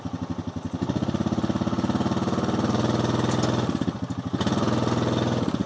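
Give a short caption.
A vehicle engine running, its pitch and loudness rising and falling several times as it pulls.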